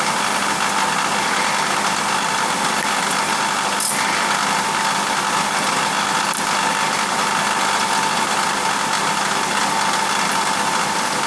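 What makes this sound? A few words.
electric motor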